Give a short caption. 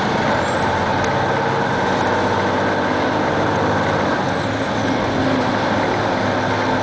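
A 2002 Neoplan AN-460 articulated bus running on its Detroit Diesel Series 60 engine and Allison B500R automatic transmission. The engine drone is steady, with a steady whine and a high whine that rises and falls in pitch.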